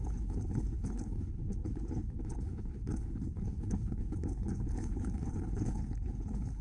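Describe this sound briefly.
Steady low rumble of a moving bicycle: wind buffeting the microphone together with the tyres rolling over the trail surface.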